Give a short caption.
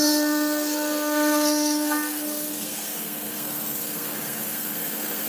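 CNC router spindle with an end mill cutting a pocket into a 12 mm aluminium plate: a steady high whine with a rasping cutting noise that varies as the tool moves through the metal.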